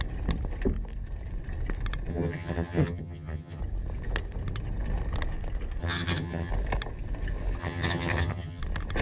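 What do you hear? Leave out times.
Wind buffeting the microphone with water rushing and splashing, on a Hobie Cat 16 catamaran under sail at speed.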